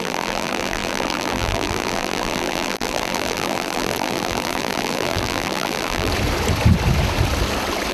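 Water running down a rock fountain and splashing into its stone basin, a steady even rush with a momentary break about two and a half seconds in.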